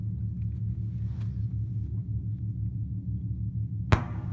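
M5000 salute firecracker exploding underwater: a single short, sharp pop about three and a half seconds in, over a steady low rumble.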